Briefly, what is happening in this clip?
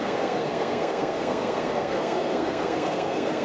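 ICF passenger coaches rolling steadily past on the near track: a continuous rumble with the wheels clattering over rail joints and faint high-pitched tones above it.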